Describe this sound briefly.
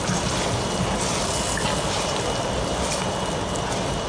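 Wooden spoon stirring melted butter, seasoning and chopped onions in a stainless steel pot.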